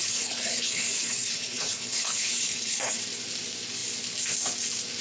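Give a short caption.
Tilapia fillets sizzling in butter and oil in a very hot nonstick skillet, with a spatula scraping and tapping against the pan now and then.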